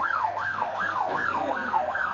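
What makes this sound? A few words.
siren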